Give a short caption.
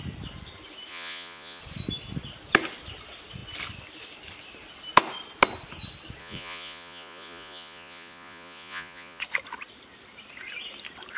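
Hands rustling leaves and twigs around a small water-filled hole in the ground.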